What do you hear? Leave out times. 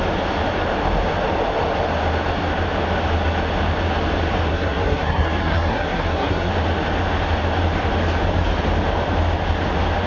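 Interior of a TTC Bombardier T1 subway car running between stations: a steady rumble of wheels on rail and running gear, heard from inside the car.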